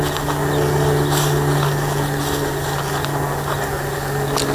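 Slow-moving freight train passing: a low, steady hum with a few sharp clicks near the end.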